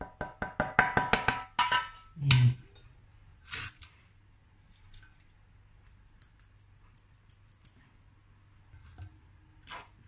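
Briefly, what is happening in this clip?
Matcha and cake-flour mix being sifted through a metal mesh sieve.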